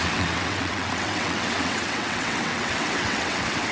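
Steady wash of surf breaking on a rocky shore.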